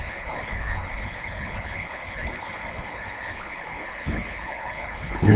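A few faint computer mouse clicks, scattered, over low background hiss. Near the end, a person hums briefly on one steady pitch for under a second, the loudest sound.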